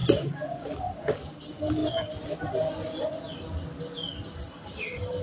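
Wet, sticky eating sounds: a bare hand squeezing and mixing rice into oily mutton curry on a plate, with chewing and lip smacks, as a run of small clicks and squelches.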